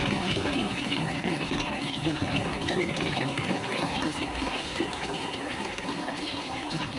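Kitchen tap running steadily into a sink and over a bowl of fish being washed. A low, steady hum joins for about a second near the end.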